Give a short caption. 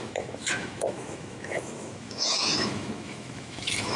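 A woman breathing in time with a twisting stretch.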